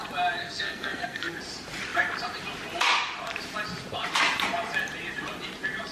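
Wet slurping and sucking of ripe mango flesh being eaten off the seed by hand, with two loud, sharp slurps about three seconds in and just after four.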